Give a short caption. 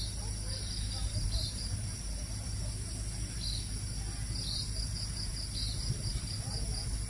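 Insects droning steadily in the vegetation.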